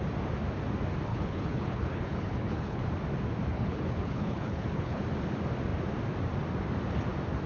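Steady, even rush of ocean surf mixed with wind, with no single wave standing out.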